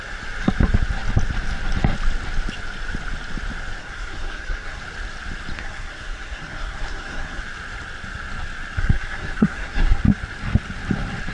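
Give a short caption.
Shallow, stony river running with a steady rush, with scattered knocks from handling.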